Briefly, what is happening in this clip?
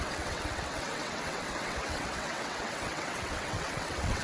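Small mountain stream cascading over rocks, a steady rush of water, with wind buffeting the microphone in low gusts now and then.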